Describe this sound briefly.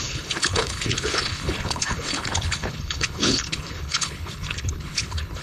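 People eating with their bare hands: chewing, lip-smacks and slurps, with scattered small clicks from sea urchin shells and fingers on rice.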